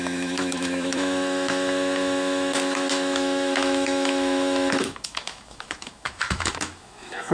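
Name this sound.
vacuum pump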